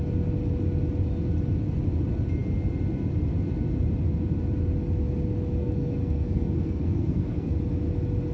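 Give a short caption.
Jet airliner cabin noise on the descent to landing: a steady roar of engines and airflow over the fuselage with a steady mid-pitched tone running through it.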